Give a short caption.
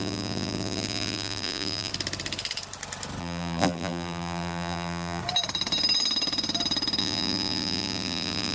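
Jackhammer breaking up an asphalt road surface.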